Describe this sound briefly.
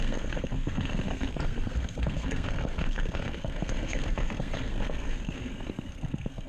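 Cannondale Habit 3 carbon mountain bike ridden fast down a dirt singletrack: tyres rolling over dirt and roots, with the bike clattering and rattling over the bumps and wind rumbling on the camera microphone.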